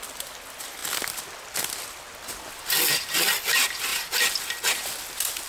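Bow saw cutting through a fallen dead pole. Back-and-forth strokes start about halfway in, roughly two a second.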